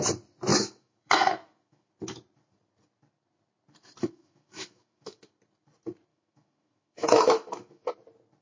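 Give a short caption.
Plastic supplement tubs, a scoop and a plastic shaker bottle being handled: lids twisted off and set down and powder scooped into the shaker, giving scattered clicks, knocks and scrapes.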